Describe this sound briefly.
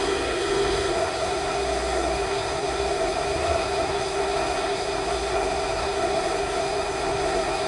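A low rumble with a few small clicks.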